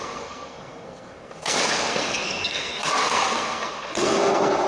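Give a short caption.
Badminton rackets striking a shuttlecock back and forth in a doubles rally.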